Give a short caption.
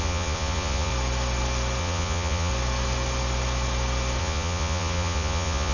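Steady electrical mains hum with a faint hiss underneath: the background noise of the recording line.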